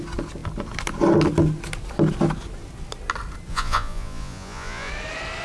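Clicks and knocks of a plastic boot dryer, its USB cable and a power bank being handled and plugged together. About four seconds in, the boot dryer's small USB-powered fan starts up with a whine that rises in pitch and then levels off.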